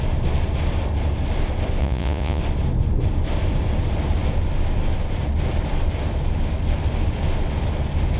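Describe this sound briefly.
Heavy rain lashing the windscreen and body of a Citroën Jumper van in a thunderstorm, loud and steady, over a deep cabin rumble of engine and tyres.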